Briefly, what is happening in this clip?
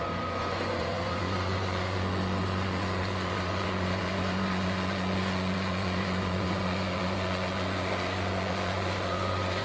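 Small gasoline engine on a vibrating power screed, running steadily at high speed as the screed is drawn across wet concrete.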